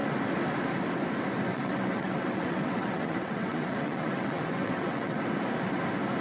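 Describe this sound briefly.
Steady drone of an aircraft in flight heard from inside the cockpit: engine and airflow noise at a constant level, with no change in power.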